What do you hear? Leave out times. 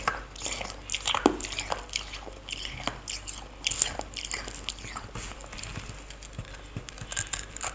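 Hard candy beads of a candy necklace being bitten on the string and crunched between the teeth: faint, irregular crunches and clicks.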